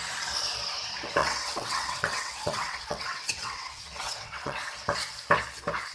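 Wooden spatula stirring thick carrot-and-sugar paste in a steel kadhai, scraping and knocking against the pan in irregular strokes that start about one and a half seconds in, over a faint steady hiss. The paste is being stirred while it cooks down until its water dries off.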